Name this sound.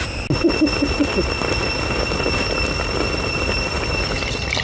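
water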